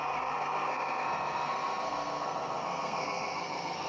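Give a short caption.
Steady diesel truck engine sound from a scale RC MAN tipper truck's sound module.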